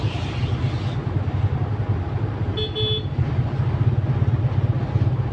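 Motorbike engine running steadily as it is ridden, a low rumble throughout. A horn toots briefly about two and a half seconds in.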